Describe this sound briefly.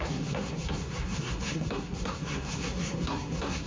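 Power hammer pounding a red-hot steel hammer head held in tongs on its anvil, striking in rapid repeated blows over the steady hum of its motor.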